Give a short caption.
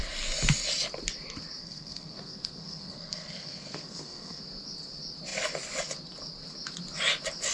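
Steady high-pitched chirring of insects, with faint scattered clicks and rustles of eating by hand from a steel plate.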